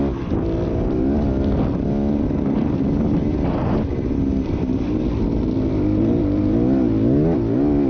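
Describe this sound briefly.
Beta Xtrainer two-stroke enduro motorcycle engine running under load, its pitch rising and falling constantly with the throttle.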